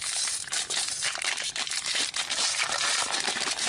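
Foil Disney Lorcana booster pack crinkling and tearing as it is ripped open by hand: a dense, continuous run of crackles.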